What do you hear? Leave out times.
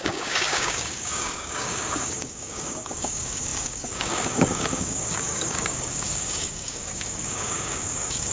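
A steady, high-pitched chorus of insects, with intermittent splashing and knocking from a bass being fought and landed beside a small boat.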